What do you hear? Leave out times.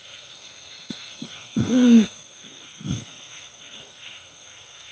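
Steady night chorus of crickets and other insects.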